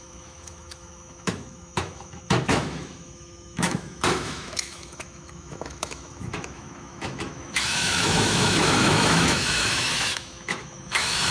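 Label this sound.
cordless drill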